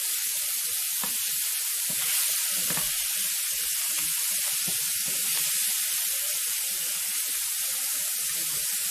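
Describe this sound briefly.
Fish pieces sizzling as they shallow-fry in hot oil in a non-stick frying pan: a steady hiss. Now and then there are short clicks and scrapes of a metal spatula and fork turning the pieces.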